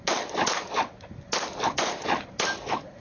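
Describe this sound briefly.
Two semi-automatic handguns firing side by side: about ten sharp shots in quick, uneven succession, each with a short echo. A couple of times a short ring can be heard, as from a hit steel target.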